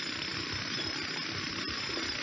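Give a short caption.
Steady hissing, rattling noise of a rock drill working into granite.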